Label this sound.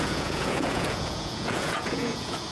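jeep engine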